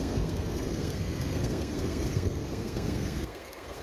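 Wind buffeting the microphone: a loud, choppy low rumble that drops off sharply about three and a half seconds in.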